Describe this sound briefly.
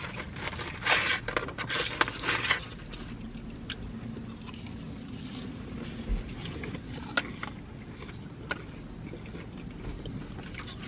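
Eating fast food in a car.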